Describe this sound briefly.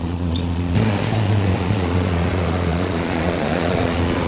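Street traffic noise.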